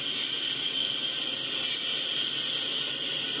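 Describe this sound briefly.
Double-stack container train's cars rolling steadily past, a continuous rumble of wheels on rail with a steady high-pitched hiss over it, heard through a live webcam's audio played back from a screen.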